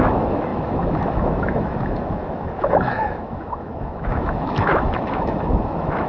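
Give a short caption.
Seawater sloshing and splashing against an action camera held at the surface, a steady muffled wash with a deep rumble and several louder splashes as small waves slap it.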